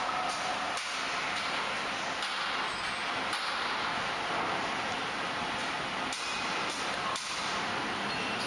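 Delta DF-20B spring-forming machine running steadily while coiling wire into battery springs, its tool slides clacking at irregular intervals over a constant mechanical whir.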